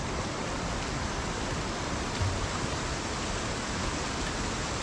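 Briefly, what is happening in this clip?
Fast, muddy monsoon stream rushing in full flow: a steady, even hiss of water.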